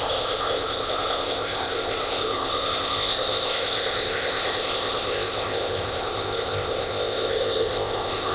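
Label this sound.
container ship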